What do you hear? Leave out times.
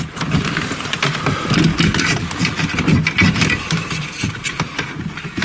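Irregular plastic clicks, knocks and rattles as the BMW E39's dashboard radio trim frame is pried and pulled at by hand. The frame sits deep and tight and has to be bent open to come out.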